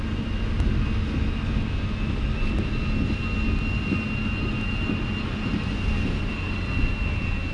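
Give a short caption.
Machinery of the Ultra Heavy-Lift Amphibious Connector (UHAC) tracked amphibious prototype running, a steady high whine over a low rumble.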